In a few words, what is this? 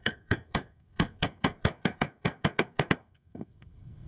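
wood knocking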